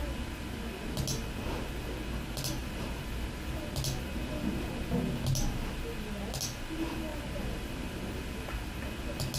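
Computer mouse clicks: about half a dozen single clicks spaced a second or so apart, then a quick double click near the end, over faint room hiss.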